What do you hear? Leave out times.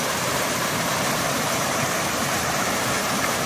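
2 hp four-paddle wheel aerator turning at about 120 rpm, its paddles churning and splashing pond water in a steady rush.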